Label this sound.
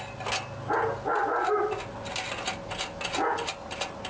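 dog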